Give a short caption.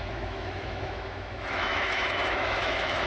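Airbus A330-743L Beluga XL taxiing on its two Rolls-Royce Trent 700 turbofans: a steady jet rush and whine with a high fan tone.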